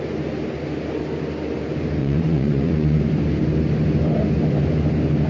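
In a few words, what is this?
hum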